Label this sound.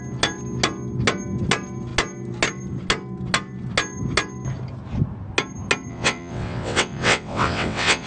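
hammer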